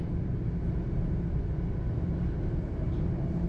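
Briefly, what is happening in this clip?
Toronto Rocket subway train heard from inside the car as it runs through the tunnel, a steady low rumble of wheels and running gear.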